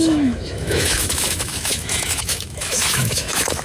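A trout being hauled out of an ice-fishing hole and flopping on snow and slushy ice: a run of irregular crunches and sharp knocks. A brief vocal exclamation comes right at the start.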